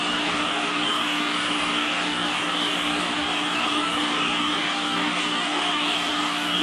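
Steady hiss with a constant low hum from a fire-department dispatch radio recording between transmissions.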